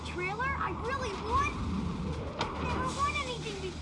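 A boy's high-pitched, excited voice, rising and falling in pitch, over a steady low rumble.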